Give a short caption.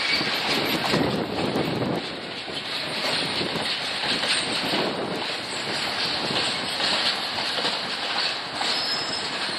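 Covered bogie hopper wagons of a freight train rolling past steadily, wheels clattering over the rail joints. Brief faint high wheel squeals come a couple of times.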